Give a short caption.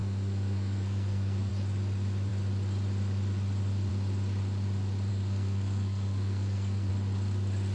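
Backhoe excavator's diesel engine running with a loud, steady low hum that does not change, heard from inside the operator's cab.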